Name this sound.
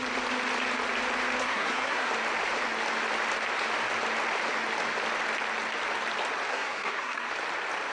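audience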